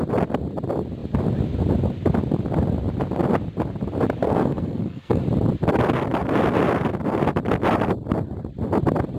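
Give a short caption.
Strong storm wind gusting hard against the phone's microphone, a loud rushing noise that surges and falls with each gust.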